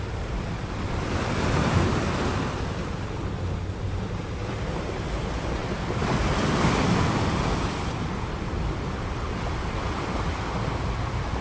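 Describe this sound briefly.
Sea waves washing, with wind buffeting the microphone.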